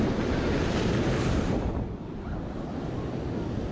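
Ocean surf breaking against a rock ledge and washing over it, with wind buffeting the microphone. The crash of the wave is loudest in the first two seconds, then eases into a lower wash.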